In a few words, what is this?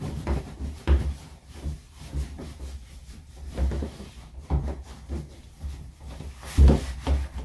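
towel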